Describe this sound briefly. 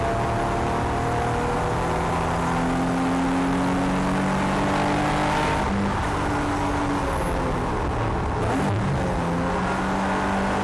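Nissan 370Z's 3.7-litre V6 heard on board at racing speed, over loud wind and road noise. The engine pitch falls and rises repeatedly as the car brakes from the straight, changes gear and accelerates through the corners.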